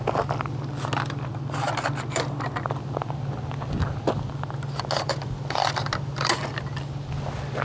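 Scattered light clicks and crunches from a metal traffic sign stand being handled on gravel: its aluminium telescoping legs being pulled out and set, with footsteps crunching on the gravel. A faint steady low hum runs underneath.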